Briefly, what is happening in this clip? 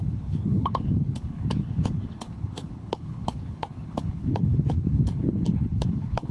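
Wooden pestle pounding red chillies and garlic in a mortar.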